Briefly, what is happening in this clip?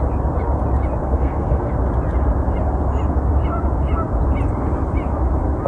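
Birds calling across open water, many short calls one after another, over a steady low rumble.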